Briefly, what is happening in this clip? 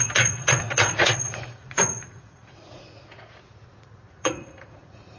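Tools working metal on a truck's tie rod end.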